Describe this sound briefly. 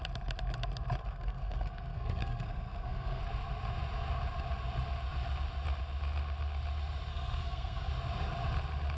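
Wind buffeting a GoPro action camera on a road bike descending at speed: a loud, steady deep rumble.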